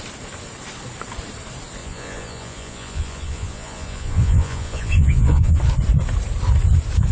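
A flock of Muscovy ducks feeding at a bucket, with a few faint, short soft calls. About halfway in, loud, uneven low rumbling from handling of the moving camera starts and covers them.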